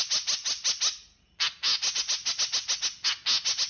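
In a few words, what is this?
woodswallow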